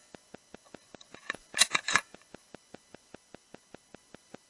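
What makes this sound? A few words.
air rifle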